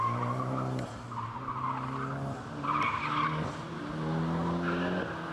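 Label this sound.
race car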